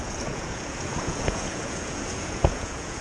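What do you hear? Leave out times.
Shallow surf sloshing and swirling around the legs while a long-handled metal sand scoop digs into the bottom, with a few scattered knocks.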